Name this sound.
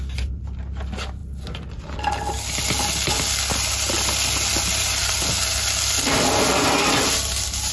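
bacon sizzling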